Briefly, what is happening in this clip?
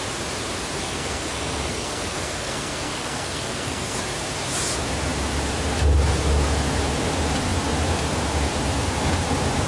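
Steady hiss.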